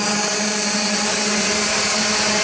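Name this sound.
kart engines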